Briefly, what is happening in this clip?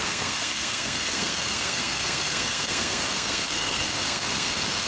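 Tormach PCNC 770 CNC mill drilling holes in an aluminum pallet with a 13/64-inch drill bit, under a steady hiss from the coolant spray nozzle aimed at the bit.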